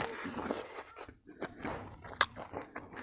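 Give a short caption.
Close-up eating sounds: wet chewing and lip smacking of rice and dal, with crunching as dried fish is bitten and many short clicks throughout.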